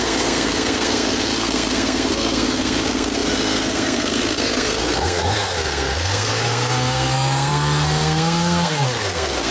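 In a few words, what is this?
chainsaw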